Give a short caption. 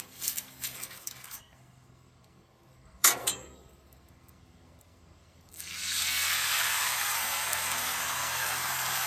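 Metal spatula scraping and tapping on the steel top of a Blackstone griddle.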